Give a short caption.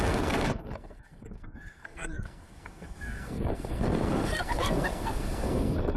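Two riders on a slingshot ride laughing and shrieking, with gusts of wind noise on the microphone as the capsule swings.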